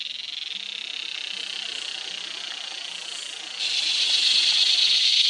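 Cicada singing: a continuous high-pitched buzzing drone that jumps suddenly louder about three and a half seconds in.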